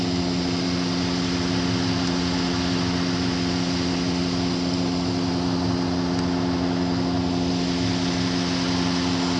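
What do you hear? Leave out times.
A vehicle engine running steadily, its hum holding one pitch throughout.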